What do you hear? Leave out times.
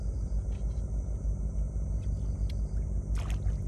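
A small boat's engine running steadily with a low, fast-pulsing drone that grows gradually louder.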